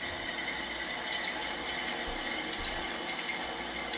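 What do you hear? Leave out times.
Scotchman SU-280 G horizontal band saw running and cutting metal stock, its blade giving a steady high whine over the motor.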